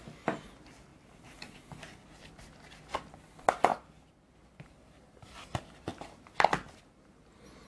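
Close handling noise: an irregular string of sharp clicks and knocks with light rustling between, as small metal and glass atomizer parts and the camera are handled; the loudest knocks come about three to four seconds in and again near seven seconds.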